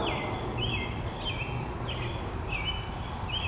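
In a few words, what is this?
bird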